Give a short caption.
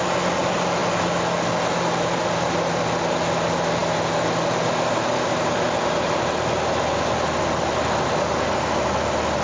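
Cirrus SR22's six-cylinder Continental IO-550 engine and spinning propeller droning steadily, heard from inside the cockpit on final approach.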